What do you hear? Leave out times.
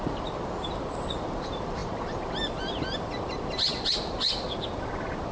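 Great woodswallow calling.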